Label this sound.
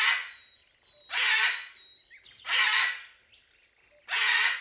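horse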